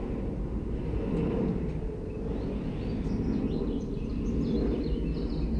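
Steady outdoor city background noise heard from a high balcony: a low rumble of distant traffic, with a few faint high chirps in the second half.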